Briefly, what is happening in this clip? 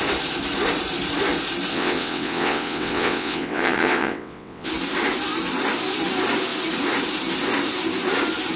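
Fully automatic Hung Thuan Vietnam-model agarbatti (incense stick) making machine running.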